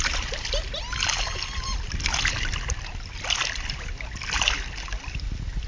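Swimming-pool water splashing and lapping close to a waterline camera as a baby is bobbed in the water, in short splashes about once a second.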